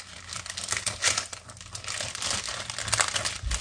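Clear plastic bag crinkling in irregular crackles as it is handled.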